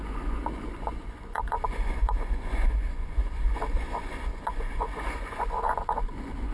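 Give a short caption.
A rider sliding down a groomed ski slope: a steady hiss and scrape of snow underfoot, with wind rumbling on the camera microphone. Clusters of sharp rattling clicks come and go throughout.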